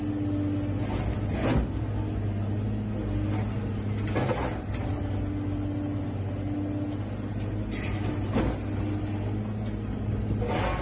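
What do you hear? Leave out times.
Excavator's diesel engine running steadily with its hydraulics whining under load, as the grapple slams a heavy steel slab down onto a car body again and again.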